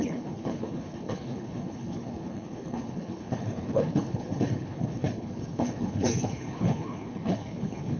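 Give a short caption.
Express passenger train running on the track: a steady rumble with wheels clattering over rail joints and a couple of brief wheel squeals.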